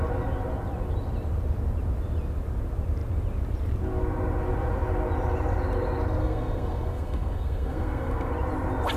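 Train horn blowing long steady blasts, a chord of held tones, once at the start and again for about five seconds from halfway in, over a steady low rumble.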